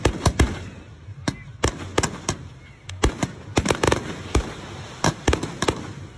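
Fireworks going off: an irregular string of sharp bangs, about three a second, from aerial shells and rockets bursting.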